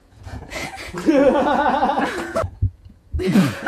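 People laughing out loud: a hearty laugh of about two seconds with a rapidly wavering pitch, a brief pause, then another burst of laughter near the end.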